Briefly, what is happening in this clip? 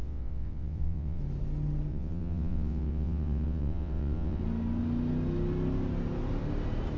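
Chevrolet 4.8-litre V8 pickup engine under way through a five-speed manual.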